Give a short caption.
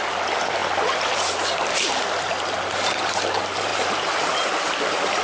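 Steady rush of flowing water from a shallow, rippling river.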